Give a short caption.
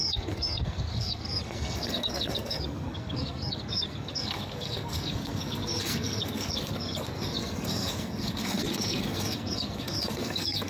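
Day-old chicks peeping continuously.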